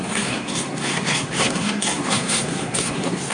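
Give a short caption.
Scissors cutting slowly around glued-together sheets of red paper: a run of faint, irregular snips.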